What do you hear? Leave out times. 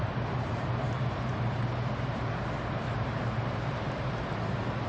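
Steady low rumble of road traffic on the elevated expressways, a continuous drone with no distinct passing vehicles.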